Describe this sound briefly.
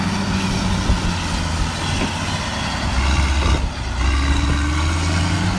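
Caterpillar 120K motor grader's diesel engine running under load, its pitch rising and falling as the machine works.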